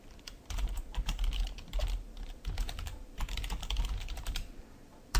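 Typing on a computer keyboard: a run of quick key clicks for about four seconds, then one louder keystroke near the end.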